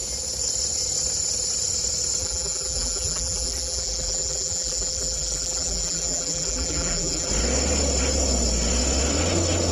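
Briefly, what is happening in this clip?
Chorus of tropical forest insects making a steady, high-pitched trilling drone.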